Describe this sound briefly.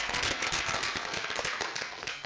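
Audience applauding.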